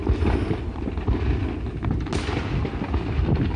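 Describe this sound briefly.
Fireworks display: a run of sharp cracks and pops from bursting shells and crackling effects.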